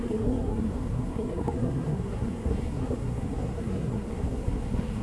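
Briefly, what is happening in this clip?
MAN NG 313 articulated city bus's diesel engine and driveline running with a steady low rumble.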